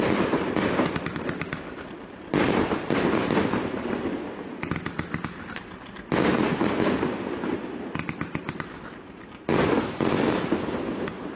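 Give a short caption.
A 188-shot fireworks cake firing shot after shot without a pause, a dense run of launches and aerial bursts.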